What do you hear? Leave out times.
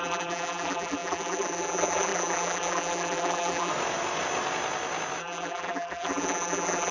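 Metal lathe running while a single-point tool cuts a 1 inch BSW thread in a steel stud, with a high whine over the machine noise and short breaks between stretches.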